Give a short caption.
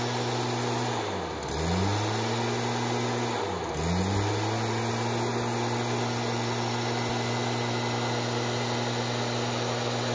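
Stihl SR 420 backpack mist blower's two-stroke engine idling.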